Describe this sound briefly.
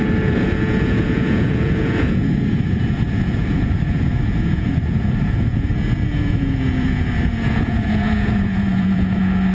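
Sport motorcycle's engine heard onboard at track speed under heavy wind noise on the camera microphone.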